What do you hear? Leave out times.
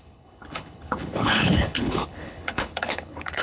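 Ratchet wrench clicking and clinking on a metal cap-style oil filter wrench while it tightens a plastic oil filter housing cap.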